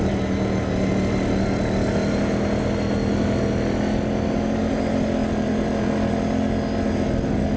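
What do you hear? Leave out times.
CFMoto 500A ATV's single-cylinder engine running under way, its pitch rising and falling as the throttle is worked over rough ground. Wind rumbles on the microphone.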